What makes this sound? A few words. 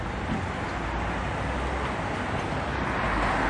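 electric train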